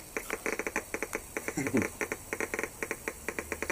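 Geiger counter clicking from its speaker, picking up ambient background radiation: rapid, irregular clicks, several a second.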